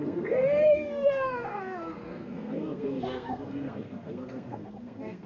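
People talking in the room, with one long, high drawn-out vocal exclamation about half a second in that rises and then falls in pitch.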